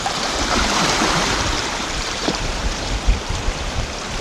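Small waves washing and fizzing around shoreline rocks, with gusty wind buffeting the microphone as an uneven low rumble.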